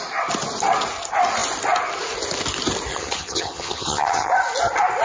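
Laika hunting dogs barking in the distance, repeated barks about two a second: the dogs are baying a bear they have brought to bay.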